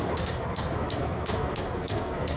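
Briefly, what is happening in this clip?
Long freight train rolling past close by.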